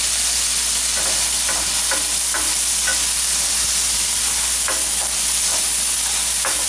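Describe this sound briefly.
Garlic and vegetables sizzling as they fry in the leftover chicken fat and juices in a pan, softening for a pan gravy. Scattered short clicks and a few scrapes as they are stirred.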